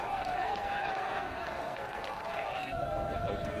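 Voices of players and spectators calling out across an outdoor lacrosse field. About three seconds in, a steady unbroken tone starts and holds, with a low rumble beneath it.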